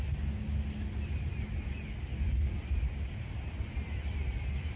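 Small birds chirping, many short calls scattered throughout, over a steady low rumble.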